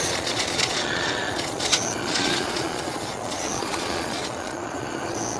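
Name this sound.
outdoor ambience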